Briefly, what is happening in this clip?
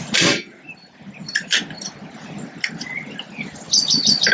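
Sharp metallic clicks and clinks of brake shoes and their return springs being worked by hand onto the backing plate of a 1955 Fordson Major's rear brake.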